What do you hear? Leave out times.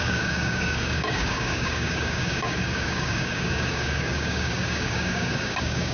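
Steady low hum of kitchen machinery with a thin steady whine. Ceramic bowls clink against each other now and then as they are taken from the stack and handled.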